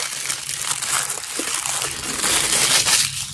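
Thin paper wrapping crinkling and rustling as it is unfolded and crumpled by hand, dying down about three seconds in.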